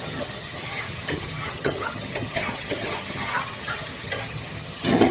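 Spatula stirring and scraping a thick masala gravy in a metal kadai, with the gravy sizzling over the gas flame. The strokes come about twice a second through the middle, with a louder stroke near the end.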